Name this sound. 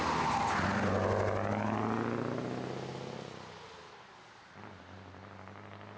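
truck engine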